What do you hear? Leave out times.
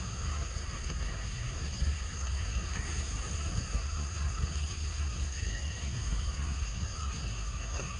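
Steady high insect drone over a constant low rumble.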